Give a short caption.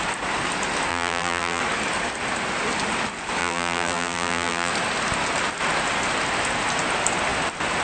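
A steady, even hiss with a few faint clicks scattered through it.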